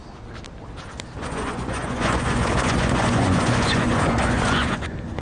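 Pencil scratching on graph paper in quick strokes. It starts with a few light taps, then becomes a dense scratchy scribbling that grows louder and stops sharply near the end.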